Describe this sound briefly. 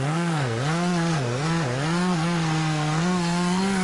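Two-stroke chainsaw cutting wood at high revs, its pitch dipping and recovering again and again under the load of the cut.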